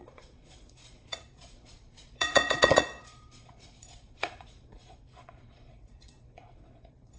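A plastic bowl and a silicone spatula knocking and scraping against a glass mixing bowl as chopped tuna is tipped and scraped out. The loudest part is a quick cluster of clinks with a short glassy ring about two seconds in. A single tap follows a little later, and light scraping ticks run through the rest.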